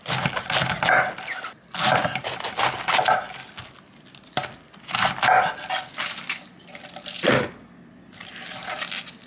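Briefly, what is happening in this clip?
Kitchen prep handling sounds: plastic packaging crinkling and tearing, with dishes and utensils clinking in quick irregular clicks.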